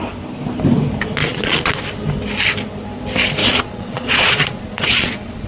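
Cat on catnip clawing and biting at a sisal-rope scratching post: a string of short, irregular scratchy rasps.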